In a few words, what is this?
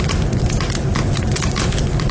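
crackling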